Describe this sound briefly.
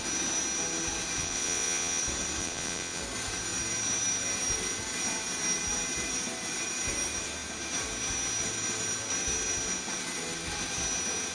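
High-speed spindle of a CNC bangle-drilling machine running with a steady high-pitched whine as its cutter drills rows of dots into a plastic bangle.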